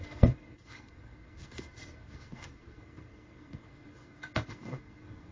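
Kitchen knife and pechay leaves on a wooden cutting board: scattered sharp knocks, one strong knock about half a second in and a quick cluster of knocks near the end, with light rustling and handling of the greens between. A faint steady hum runs underneath.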